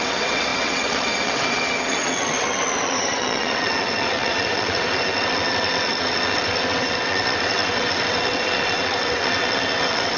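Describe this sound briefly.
Norfolk Southern freight train with EMD SD40-2 locomotives rolling past, its steel wheels squealing steadily in several high tones over the rumble of the cars.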